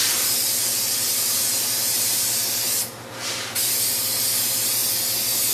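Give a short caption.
Aerosol can of 3M Super 77 spray adhesive spraying a coat of glue onto a glass pane.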